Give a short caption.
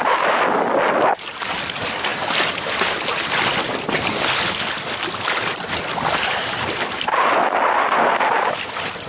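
Strong wind on the microphone and choppy water slapping and splashing against an inflatable boat, with gusty surges.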